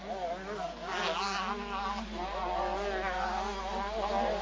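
Motocross bikes' engines buzzing as they race round the track, pitch rising and falling as the riders work the throttle.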